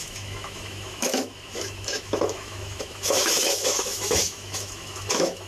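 Steel ladle stirring milky tea in a stainless steel pot, scraping and clinking against the pot in several separate strokes, over a steady low hum.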